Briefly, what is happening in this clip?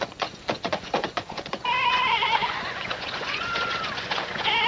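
Horse's hooves clopping on stone in a quick, uneven run of clicks.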